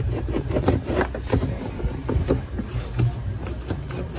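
Plastic engine air-intake hoses being handled and worked loose by hand: a string of irregular light clicks and knocks over a low steady hum.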